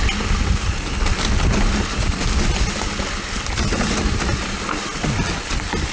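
Specialized Turbo Levo electric mountain bike riding down a narrow dirt forest trail: a steady rush of tyre and trail noise with scattered sharp clicks and rattles.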